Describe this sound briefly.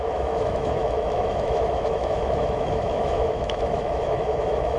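Steady wind and road rumble on a camera carried on a road bike riding at speed, with a few short clicks and rattles from bumps in the road.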